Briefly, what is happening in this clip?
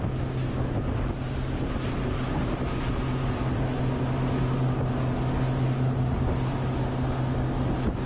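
Boat engine running steadily at cruising speed, a constant low hum, with wind buffeting the microphone and water rushing along the hull.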